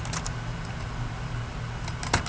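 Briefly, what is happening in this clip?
Computer keyboard typing.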